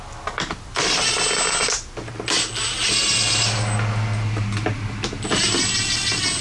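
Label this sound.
power driver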